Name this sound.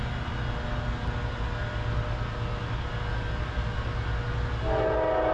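train horn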